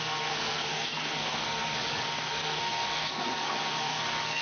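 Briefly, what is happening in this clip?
CNC wood lathe's high-speed cutter head cutting a wooden blank: a steady rush of cutting noise over a constant machine hum, with a whine that swells and fades.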